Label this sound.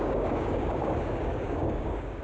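thunderstorm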